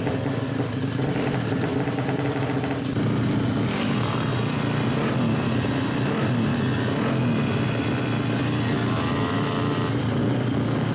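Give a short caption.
Drag-racing motorcycle engines revving.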